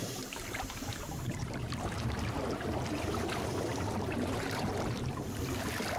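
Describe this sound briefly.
Ocean waves heard from underwater: a steady rush of moving water with a low rumble and many small crackles.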